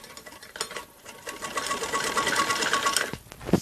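Sewing machine stitching, its needle running in a fast, even rhythm that grows louder after about a second and a half, then stops with a thump near the end.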